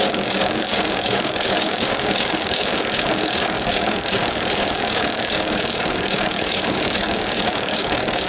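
A steady, rapid mechanical ticking rattle over a hiss.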